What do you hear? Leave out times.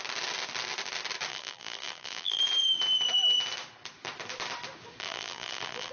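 Black Cat Bellagio Fountain firework fountain spraying sparks with dense, rapid crackling, interrupted by a couple of brief lulls.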